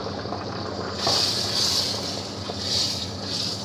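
Dry rice poured from a glass into a kazan of boiling water: a click about a second in, then a hissing rush of grains in several spells over the bubbling water.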